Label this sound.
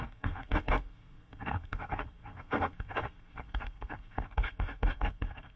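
tapping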